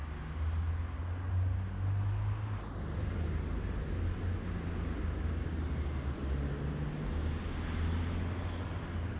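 Wind buffeting the microphone as a steady low rumble, mixed with street traffic noise.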